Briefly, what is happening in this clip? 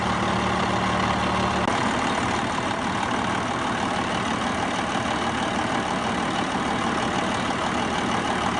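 Semi truck's diesel engine idling steadily.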